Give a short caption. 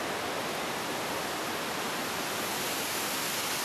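Probiy waterfall on the Prut River: white water rushing over and between boulders in a loud, steady noise.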